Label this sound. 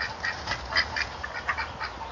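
duck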